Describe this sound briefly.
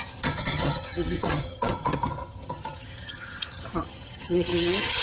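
Metal spoon stirring, scraping and clinking against a stainless steel pot of peanuts, shallots and star anise in hot oil.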